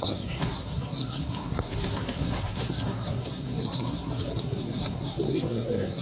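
Small birds chirping in a steady, rapid run of short high chirps, several a second, with one sharp click a little after one and a half seconds in.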